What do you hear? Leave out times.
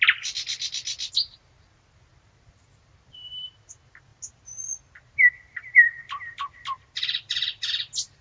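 Thrush nightingale singing.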